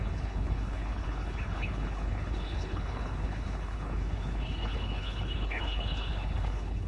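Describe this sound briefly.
Steady traffic rumble from motorbikes and scooters waiting at a railway crossing, with short scattered high-pitched horn toots.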